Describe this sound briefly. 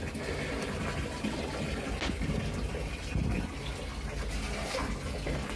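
Wood fire burning in the firebox under a cauldron.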